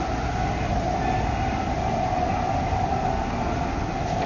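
Steady low rumble with a constant hum: the background noise of a ferry's onboard machinery, even throughout.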